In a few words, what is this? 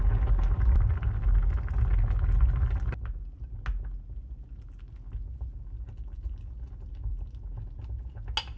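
boiling stew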